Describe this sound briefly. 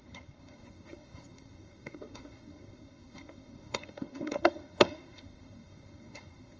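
Light plastic clicks and knocks from the green plastic fishing clock's battery compartment being handled.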